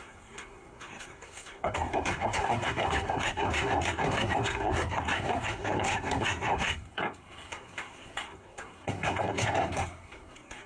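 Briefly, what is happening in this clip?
Hand tool shaving down the edge of a wooden mantel beam in quick, short scraping strokes, coming in bursts with pauses between.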